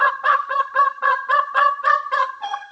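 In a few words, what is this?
cockatoo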